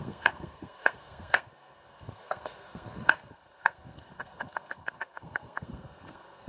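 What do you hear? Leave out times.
Kitchen knife chopping green bell pepper on a wooden cutting board: scattered knife knocks against the board.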